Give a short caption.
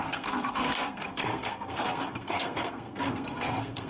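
Tata Hitachi excavator's steel bucket scraping and dropping soil and stones onto a gravel edge.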